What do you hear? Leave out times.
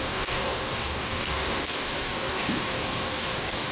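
Light, irregular clicks of a Beyblade's metal and plastic parts being fitted and turned by hand, about a dozen scattered clicks.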